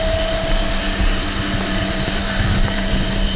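Toyota Corolla engine idling: a low, steady rumble.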